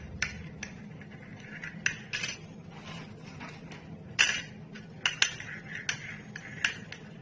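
Metal spoon stirring a thick honey-and-jaggery mixture in a small glass bowl, clinking irregularly against the glass, with the loudest clink about halfway through.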